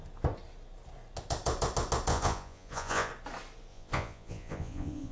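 Plastic measuring cup tapping and scraping against a plastic container and a stainless steel bowl while powdered sugar is scooped and knocked out, in two quick runs of rapid taps, the second from about one to two seconds in, with a few single knocks of things being set down.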